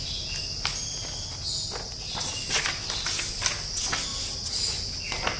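Pages of a thick paperback book being flipped through by hand: a run of quick paper flaps and rustles, thickest in the middle and again near the end, over steady high-pitched chirping in the background.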